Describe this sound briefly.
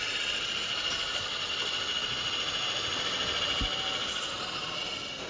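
Radio-controlled model truck's electric drive motor and gearbox whining as it drives slowly: a steady high-pitched whine over hall background noise, with a few faint low knocks.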